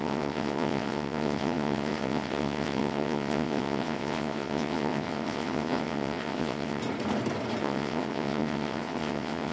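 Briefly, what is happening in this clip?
Heavy rain falling on a corrugated zinc roof sheet: a steady, dense patter of drops over a constant rushing din.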